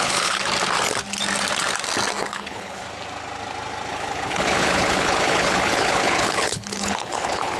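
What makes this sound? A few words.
plastic crushing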